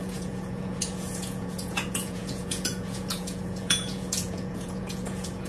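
Spoons and forks clinking lightly against plates and bowls as several people eat, a scattered handful of small clinks over a steady low hum.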